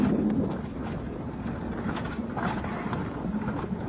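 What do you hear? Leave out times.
Mountain coaster sled rolling fast down its steel rail track: a steady rolling drone from the wheels, with rattling clicks and knocks all the way through.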